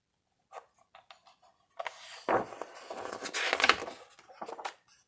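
A large glossy page of a picture book turned by hand: faint paper rustling and sliding for about three seconds from two seconds in, after a few small ticks, ending in a couple of soft clicks as the page settles.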